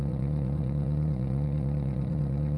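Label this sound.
car exhaust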